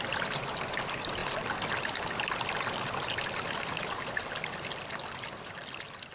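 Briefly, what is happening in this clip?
Shallow stream running over stones, a steady babbling trickle.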